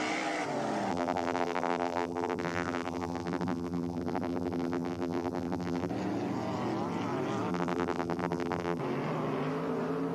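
Several winged sprint cars' V8 engines racing around a dirt oval, overlapping and rising and falling in pitch as the cars accelerate down the straights and lift for the turns.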